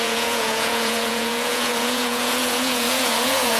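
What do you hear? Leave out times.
Dodge Ram diesel pickup pulling the sled at full throttle.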